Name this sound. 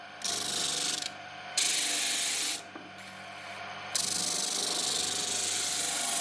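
disc sander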